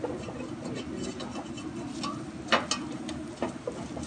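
Cooking utensil stirring chopped vegetables in a stainless steel saucepan, with scattered light clicks and scrapes of the utensil against the metal pan. There is one sharper knock nearly three seconds in and another a second later, over a steady low hum.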